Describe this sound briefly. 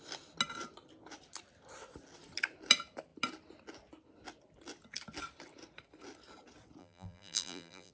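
Mouth sounds of chewing and eating chicken biryani, with a plastic spoon tapping and scraping on a ceramic plate.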